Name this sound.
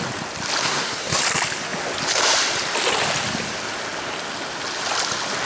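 waves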